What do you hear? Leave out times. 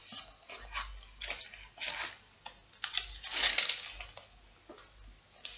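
Scattered light clicks and taps with a few brief rustles, made by hands searching for a Bible passage at a desk.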